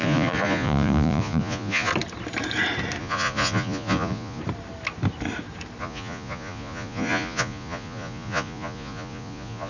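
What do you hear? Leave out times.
Scattered light clicks and taps of a metal oil-pressure line fitting being handled and threaded on by hand.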